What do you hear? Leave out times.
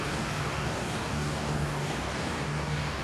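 Steady road traffic noise, a dense hiss with the low drone of vehicle engines passing on the road beneath an elevated expressway.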